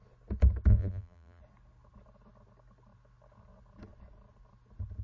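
Computer keyboard keystrokes: a quick run of sharp clicks about half a second in, a single fainter click later, then a few low thumps, over a steady electrical hum.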